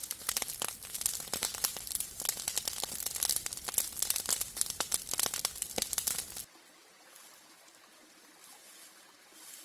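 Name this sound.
brush fire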